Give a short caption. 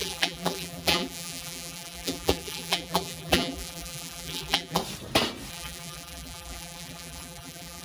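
Stir-frying in a wok: a steady sizzle of food in hot oil, with quick runs of sharp knocks and scrapes of a metal ladle against the wok that pause now and then.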